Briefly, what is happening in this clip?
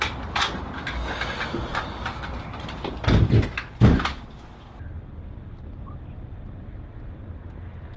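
Sharp clicks and knocks.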